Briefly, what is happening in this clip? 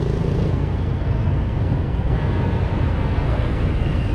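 Steady road noise from riding a motor scooter through city traffic: the scooter's engine hum and wind, with cars and other scooters around.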